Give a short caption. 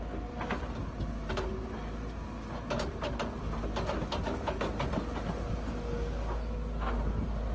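Sumitomo hydraulic excavator's diesel engine running steadily under load, with rocks knocking and clattering against the steel bucket as it digs and rakes through stony ground.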